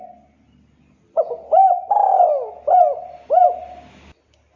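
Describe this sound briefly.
Spotted dove cooing.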